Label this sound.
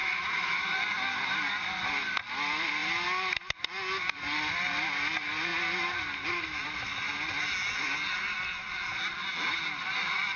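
dirt bike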